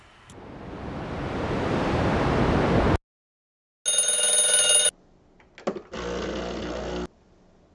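A rising whoosh of noise that cuts off suddenly, then, after a second of silence, a mechanical alarm clock bell ringing for about a second. Later, a couple of clicks and a short steady machine whir.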